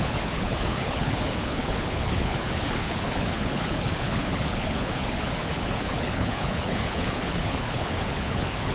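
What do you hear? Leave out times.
Muddy flash-flood torrent rushing past in a steady, unbroken noise.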